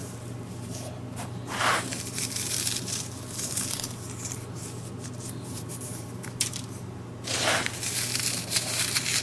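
Fingers raking through granules of hardwood activated charcoal in a plastic tub, making a gritty rustle and crunch in two spells: about a second in and again about seven seconds in.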